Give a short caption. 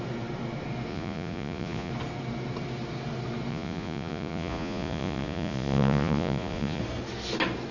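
Steady hum of kitchen machinery under a soft hiss of flour pouring from a metal scoop into a steel mixer bowl.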